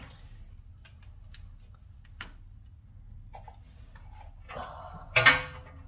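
Light, irregular metal clicks and taps from hand work at a car's front wheel hub and steering knuckle while a new CV axle is fitted, with one louder metal clank that rings briefly about five seconds in.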